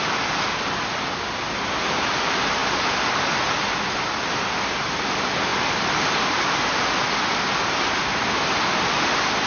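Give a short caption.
Bow wave of a large ship's hull: a steady rush and splash of water, swelling and easing slowly.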